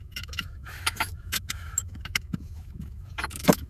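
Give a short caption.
Irregular clicks, clinks and scrapes of a computer graphics card being dismantled by hand, as metal brackets, screws, heat-sink parts and hand tools are handled and set down on a wooden bench. A steady low hum runs underneath.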